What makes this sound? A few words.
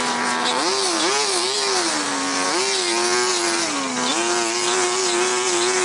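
garden power tool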